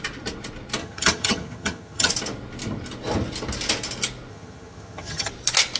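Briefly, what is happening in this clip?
Light clicks and taps of screws and metal parts being handled.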